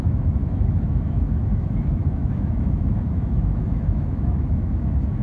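Steady low rumble of an Airbus A320's engines and rushing airflow heard inside the cabin over the wing, on final approach with the flaps extended.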